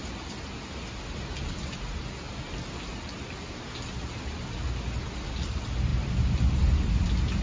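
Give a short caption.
Heavy rain falling steadily.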